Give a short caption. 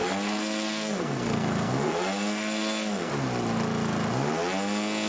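Titan 62 cc two-stroke gasoline engine of a giant-scale RC aerobatic plane on a ground test run, turning its propeller.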